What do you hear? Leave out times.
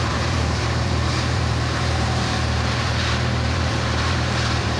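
A steady low machine hum, deep and unchanging, with an even hiss over it.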